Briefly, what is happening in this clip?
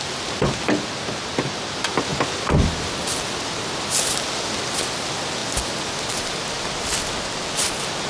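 Rain falling, with thunder, fading in from silence.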